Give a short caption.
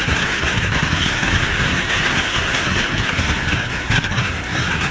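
Steady wind and road noise from a car driving along a road, heard through a camera mounted outside on the bonnet, with a low rumble and a hiss. It starts suddenly just after a brief silence.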